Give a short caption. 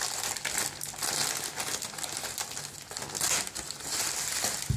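A plastic courier mailer and the bubble wrap inside it being torn open and crumpled by hand. A steady crinkling runs throughout, broken by sharp crackles and rips.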